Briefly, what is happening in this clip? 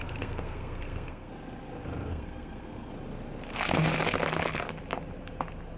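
Car tyre rolling over and crushing bagged snacks, a bag of marshmallows among them.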